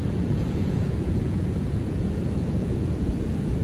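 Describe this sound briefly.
Ocean surf breaking on a sandy beach: a steady low rush of wave noise with no single crash standing out.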